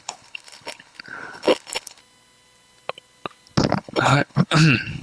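A few sharp computer mouse clicks, the loudest about three and a half seconds in, followed by a brief wordless voice sound.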